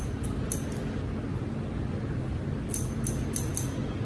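Barber's hair-cutting scissors snipping hair, with crisp short snips: a few in the first second, then a quick run of about five about three seconds in.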